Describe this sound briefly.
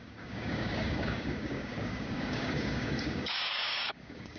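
Canadian National freight train of flatcars loaded with long rail sections rolling steadily past, wheels running over the track with occasional sharp clacks.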